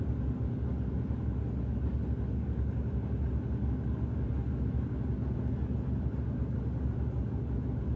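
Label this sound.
race car engine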